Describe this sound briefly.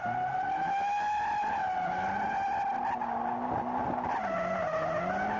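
Nissan S13 Silvia's turbocharged SR20DET four-cylinder, fitted with a TD06-20G turbo, revving up and down over and over while its tyres squeal almost without a break through a drift.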